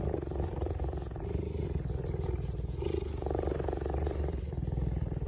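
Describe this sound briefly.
Cheetah purring steadily while its head is held and stroked: a deep, continuous rumble with a fast pulsing grain.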